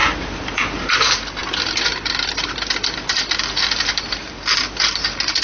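Quick, uneven clicking and rattling of small hard parts: an ink pen and its tips being handled while a clogged tip is changed and cleaned.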